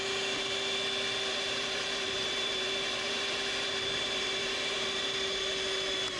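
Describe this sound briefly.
Small electric stand mixer running, its beaters churning pancake batter in a steel bowl.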